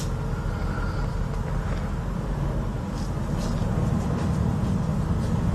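Passenger ferry's engines running with a steady low rumble, heard from inside the cabin as the boat comes in to the wharf. A single sharp click sounds just after the start.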